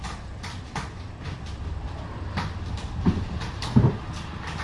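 Kittens scampering and wrestling on a hard plank floor: a quick run of light claw clicks and paw scuffs, with two dull thumps about three and four seconds in as a kitten jumps and lands, the second the loudest. A steady low hum runs underneath.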